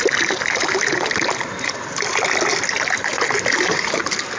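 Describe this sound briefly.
Water pouring out of a plastic PET-bottle fish trap and splashing into a stream as the trap is drained.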